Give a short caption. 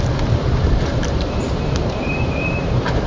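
Gray squirrel cracking and chewing seeds close by: scattered small, sharp clicks at an irregular pace, over a steady low rumble.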